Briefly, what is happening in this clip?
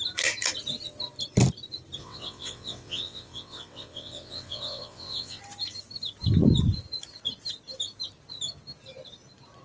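Fresh banana leaves being folded and fastened by hand, with several sharp clicks, some in pairs.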